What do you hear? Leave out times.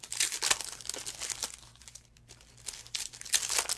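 Foil trading-card pack wrappers crinkling and tearing as packs are ripped open by hand, in repeated crackly bursts with short pauses between.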